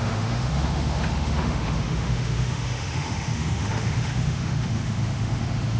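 Car engine running at low revs with a steady low rumble, as the car moves off slowly.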